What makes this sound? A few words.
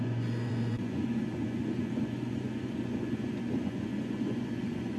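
induction cooktop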